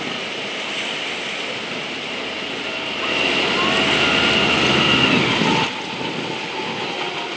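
Amphibious tour vehicle's engine running as it drives out of the water and up a boat ramp. The engine gets louder about three seconds in, with a steady high whine, and drops off abruptly a few seconds later.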